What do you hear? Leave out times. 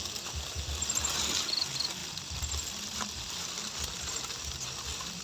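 Night insects chirring steadily in a grassy field: a faint, high, continuous chorus with short trills now and then. Grass stalks rustle faintly, with a few soft ticks, as the grass is pushed aside.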